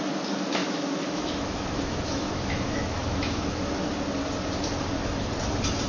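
Food sizzling in a frying pan, with a few light clicks of a utensil against the pan. A low rumble sets in about a second in.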